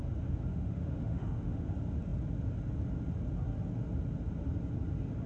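Steady low rumble inside the cabin of a Boeing 737-800 airliner in flight: engine and airflow noise heard through the fuselage.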